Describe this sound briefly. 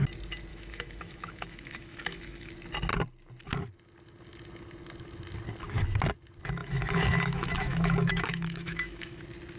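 Underwater noise picked up through a GoPro's waterproof housing as it hangs on a fishing line: irregular crackling clicks and knocks over a faint steady hum.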